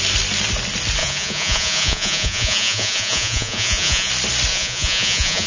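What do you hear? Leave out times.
Beef pieces searing in hot oil in a very hot frying pan: a loud, continuous sizzle with scattered light clicks. The pan is hot enough for the meat to sear dry rather than stew.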